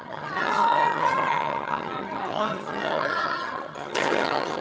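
People's voices talking in a large hall, with one sharp smack of a squash ball being struck about four seconds in.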